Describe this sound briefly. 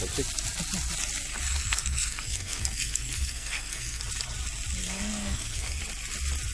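Garlic fried rice (sinangag) with egg and corn sizzling steadily in a hot frying pan as it is stirred, with a utensil scraping and clicking against the pan now and then.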